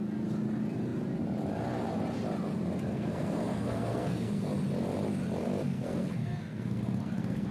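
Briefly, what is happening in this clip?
Motorcycle engine running and revving during stunt riding on the rear wheel, its pitch rising and falling, with crowd voices around it.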